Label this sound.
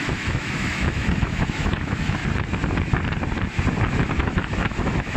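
car wash blower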